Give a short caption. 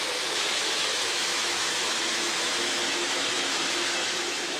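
O-gauge model trains running on three-rail track.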